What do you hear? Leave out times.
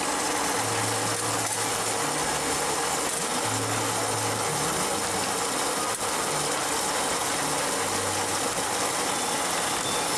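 Miniature ride-on railway train running along its track, heard from on board: a steady rattling running noise with occasional sharp clicks.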